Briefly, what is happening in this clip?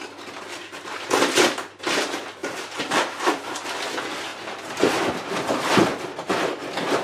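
Thick brown paper being crumpled and rustled by hand, in repeated crackling bursts, as it is layered into a cardboard box of potatoes.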